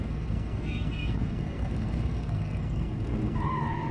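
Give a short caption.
V8 classic cars and a pickup truck driving past one after another, their engines rumbling and revving as they pull away.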